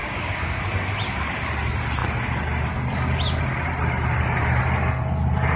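Steady low hum of vehicle engines, with a vehicle passing that swells up about five seconds in and is the loudest part; two short high chirps from a bird.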